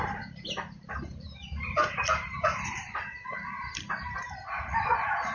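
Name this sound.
chicken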